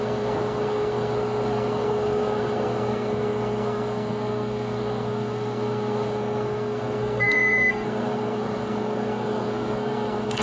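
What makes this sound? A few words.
microwave oven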